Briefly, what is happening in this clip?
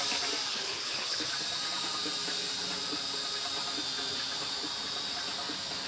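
Syma X8C quadcopter's motors and propellers running in flight: a steady high hiss and whine that slowly grows fainter as it climbs away.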